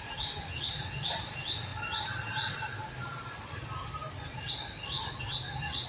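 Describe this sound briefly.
Outdoor nature ambience: a steady high insect buzz.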